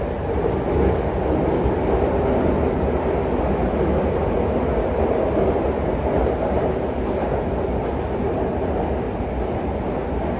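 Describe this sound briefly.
Running noise inside a Yokohama Municipal Subway Blue Line 3000A-series car (Mitsubishi GTO-VVVF drive) travelling through a tunnel between stations: a steady rumble of wheels and car body that slowly gets a little quieter.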